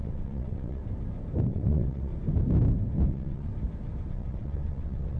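Thunderstorm recorded outdoors: a loud, continuous low rumble of wind buffeting the microphone, swelling in stronger gusts about one and a half and two and a half seconds in.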